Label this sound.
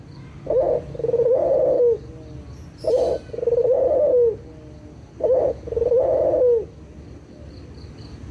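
dove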